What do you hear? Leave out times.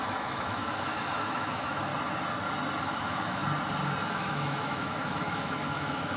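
Steady roar of a gas stove burner under an iron-plate wok that is being heated to burn off its paint coating for seasoning.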